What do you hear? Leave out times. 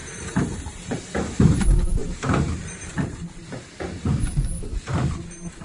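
Automatic folding-mask production machine running in a steady cycle.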